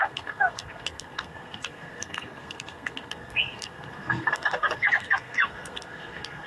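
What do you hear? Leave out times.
Rose-ringed parakeets feeding on rice grains on concrete: many sharp clicks from their beaks pecking the hard surface, with short falling chirps from the flock now and then.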